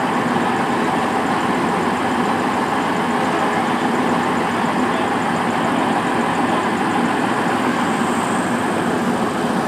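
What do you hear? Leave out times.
Diesel engines of TransPennine Express Class 185 multiple units running at a steady drone while a train pulls out.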